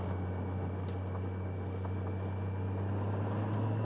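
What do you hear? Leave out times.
Motorcycle engine running at road speed under wind and road noise, its pitch stepping up a few times as it speeds up.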